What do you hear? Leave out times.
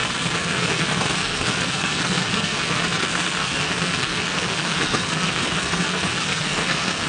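Cessna 172N's four-cylinder Lycoming engine and propeller running steadily in flight, with heavy wind rush over an outside-mounted microphone. The sound holds even, with no change in power.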